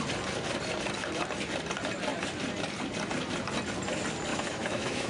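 Wooden churning stick spun back and forth between the palms in a narrow metal pot of liquid, a fast rhythmic churning with wood rattling against the metal.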